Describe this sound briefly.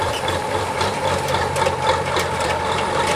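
Diesel engines of a Bizon combine harvester bogged in mud, with a tractor alongside, running at a fast even idle.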